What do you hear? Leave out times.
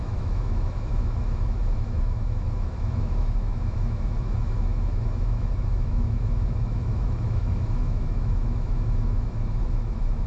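Steady low rumble of a car being driven: engine and tyre noise at an even level.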